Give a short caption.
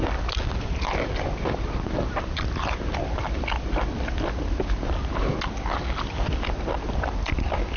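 A person chewing and biting into grilled field rat eaten by hand, with irregular sharp crunches, a few much louder than the rest.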